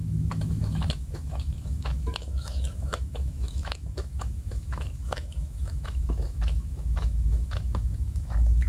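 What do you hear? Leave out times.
Close-miked chewing and biting of spicy fried chicken and fried rice, with many sharp crunches in quick succession over a steady low rumble.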